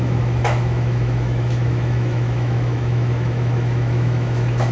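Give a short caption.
Steady low electric hum of running aquarium equipment, with a few faint clicks scattered through it.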